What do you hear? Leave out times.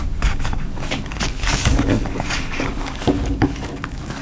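Pages of a collage-style paper journal being turned and handled: paper rustling with irregular crisp snaps and flaps.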